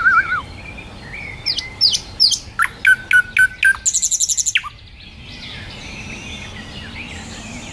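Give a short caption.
Common nightingale singing three loud phrases, separated by pauses. The phrases mix whistled notes, fast runs of repeated notes and dry, high buzzy trills.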